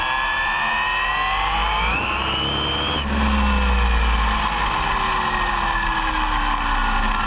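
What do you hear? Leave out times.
Arrma Typhon 6S RC buggy's brushless electric motor and drivetrain whining, heard from on board, rising and falling in pitch several times as the buggy speeds up and slows on the road. A steady low rumble runs under the whine.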